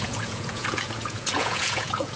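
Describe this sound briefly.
Shallow muddy water splashing and sloshing in irregular surges as hands grope through it, over a steady trickle of water pouring from a pump's discharge hose.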